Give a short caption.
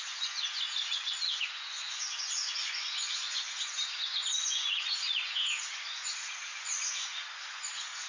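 A dense chorus of many birds chirping and trilling over a steady background hiss of forest ambience.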